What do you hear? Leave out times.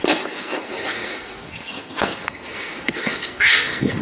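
A Pomeranian barking in short, sharp barks, a dozen or so in scattered bursts with gaps between them.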